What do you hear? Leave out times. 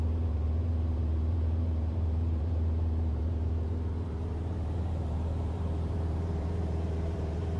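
Cabin drone of a single-engine Cessna in flight: the piston engine and propeller running at a steady cruise note.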